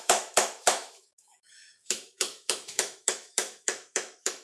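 A plastic snuff can being packed, flicked against the finger so that it taps sharply and evenly about three times a second: four taps, a pause of about a second, then ten more. The tapping settles the long cut tobacco in the can before it is opened.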